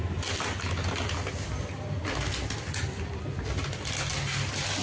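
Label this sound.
rustling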